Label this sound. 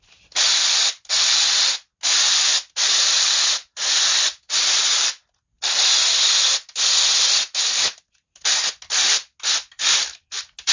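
electric ratchet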